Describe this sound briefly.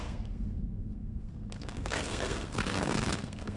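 Gift wrapping paper crinkling and tearing as a present is unwrapped by hand: irregular rustles with several louder rips.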